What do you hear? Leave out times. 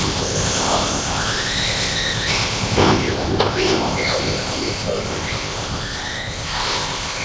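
Electric 1/10-scale 2WD short course RC trucks racing on an indoor track: a steady mix of motor whine and tyre noise echoing in a large hall.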